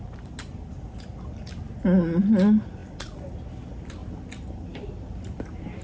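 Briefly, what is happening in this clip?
A person chewing and biting barbecue pork ribs up close, with many small wet mouth clicks throughout.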